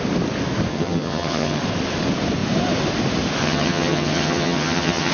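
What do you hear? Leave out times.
Ocean surf breaking and washing in over shallow water, with wind noise on the microphone.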